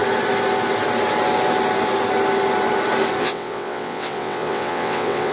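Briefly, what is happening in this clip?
John Deere 6330 tractor running steadily under load with its PTO driving a John Deere 1365 disc mower-conditioner through tall reed canary grass, heard from inside the cab as a steady drone with a few constant tones.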